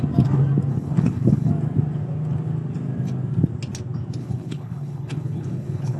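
A motor vehicle engine running steadily, with scattered light clicks.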